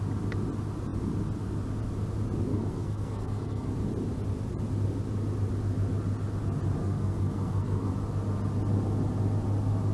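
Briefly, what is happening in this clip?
A low, steady engine drone, such as from a vehicle or aircraft.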